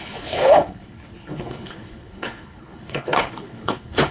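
Hardcover book sliding out against the cardboard of a box set: a scraping rasp ending in a short rising squeak about half a second in, followed by several light taps and handling sounds on the book and box.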